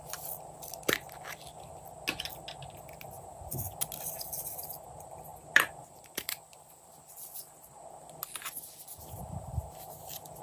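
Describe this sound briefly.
Scattered light clicks and taps of small plastic glitter containers being handled while loose glitter is sprinkled onto a tray of slime.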